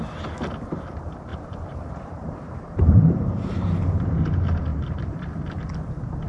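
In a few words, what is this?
trolling motor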